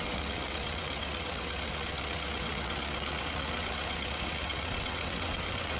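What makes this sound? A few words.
stump grinder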